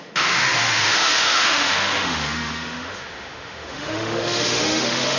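A car driving fast. Its engine noise cuts in suddenly under half a second in, drops away around the middle, then the revs climb again as it accelerates.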